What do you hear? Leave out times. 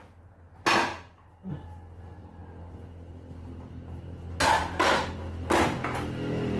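Cordless circular saw, an 18V brushless model with a 165 mm blade, run with no load.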